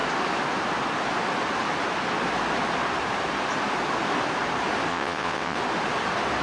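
Steady, even rushing noise with no distinct knocks or creaks.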